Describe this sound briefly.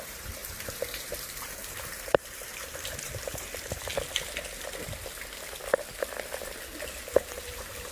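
Steady rain falling in a hiss, with scattered drips and splashes and a few single louder drops striking close by.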